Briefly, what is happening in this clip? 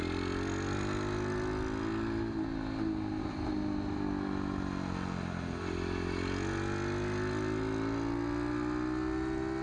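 Single-cylinder engine of a Keeway RKS motorcycle under way, its pitch rising and falling again and again as the rider accelerates and eases off through a lap of bends and straights.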